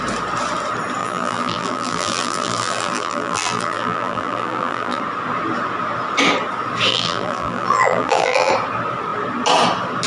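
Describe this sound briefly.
Handling noise of unboxing a selfie stick tripod: a cardboard box and its paper wrapping rustling, with scattered sharp clicks and knocks of the plastic stick and phone clamp being handled and unfolded.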